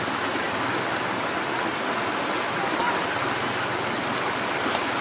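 Whole frogs deep-frying in hot oil in a wok, a steady sizzle.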